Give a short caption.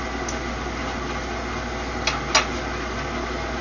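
Pan of water boiling steadily on a gas burner while pork cartilage is parboiled in it.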